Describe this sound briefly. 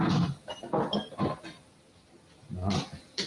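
Scattered light knocks and clicks of handling on a kitchen counter, irregular and separated by short quiet gaps.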